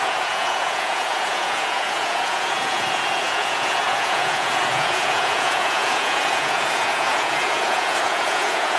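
Large arena crowd cheering and applauding in a steady, sustained roar.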